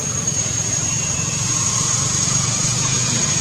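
Steady outdoor background noise: a continuous low rumble with a thin, high steady whine held over it, and no distinct animal calls or knocks.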